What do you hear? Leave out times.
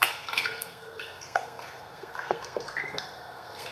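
Cake batter being stirred by hand in a stainless steel mixing bowl: irregular wet clicks and taps of the utensil against the metal.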